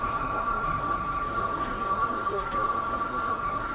Burjasot, Valencia, España - metro en superficie en Burjassot
Metro en superficie
Valencia, Spain